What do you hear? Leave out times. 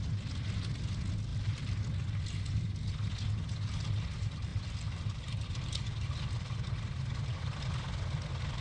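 Fairchild C-123 Provider's twin Pratt & Whitney R-2800 radial piston engines and propellers droning steadily as the transport taxis past.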